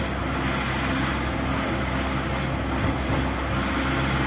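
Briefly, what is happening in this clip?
Steady running noise of a moving motor vehicle: an even engine hum with road noise, holding level throughout without rising or falling.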